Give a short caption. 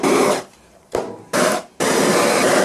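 Handheld rotary tool cutting a circle out of a plastic storage tote lid.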